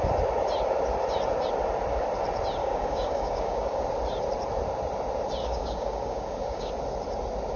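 A freight train's running noise slowly dying away as it recedes, with short high chirps from birds repeating about once a second.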